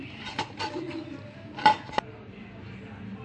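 Hands kneading dough in a steel bowl, with several sharp knocks of the hand and dough against the metal, the loudest about one and a half seconds in.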